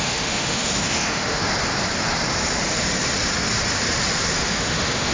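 Flash-flood water rushing through a street, a steady, even rush of churning muddy water.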